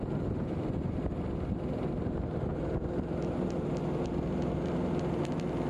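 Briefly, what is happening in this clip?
Motor cruiser's engine running steadily at cruising speed, a constant drone, with wind buffeting the microphone.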